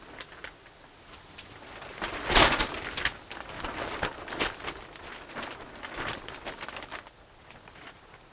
In a plastic greenhouse, Taavi Tulev
30 September 2009, 22:38